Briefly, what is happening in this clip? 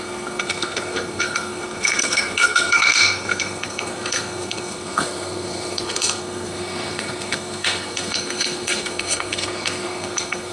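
Small steel fixture parts (a pin, set-screw block and precision parallel) clicking and clinking as they are handled and fitted together by hand.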